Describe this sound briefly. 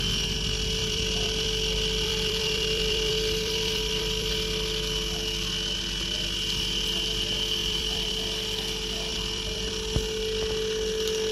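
Roco H0 model BR 185 electric locomotive running on the layout track with its freight train: a steady motor hum with a thin high whine over a low rumble of wheels on rails.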